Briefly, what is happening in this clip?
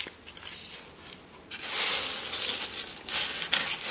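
Small clicks of close-miked chewing.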